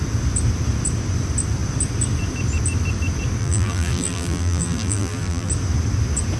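Steady low rumble of moving water, with an insect chirping about twice a second over a steady high insect hum. A few faint splashes about three and a half seconds in as hands work in the shallow water.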